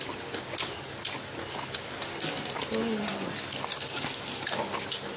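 Mealtime eating sounds: scattered light clicks and crunches of crisp bánh xèo and fresh greens being bitten and chewed, with dishes and chopsticks tapping now and then.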